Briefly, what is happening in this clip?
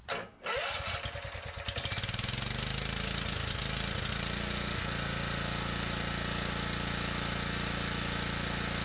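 Lawn tractor's small gasoline engine cranked by its starter.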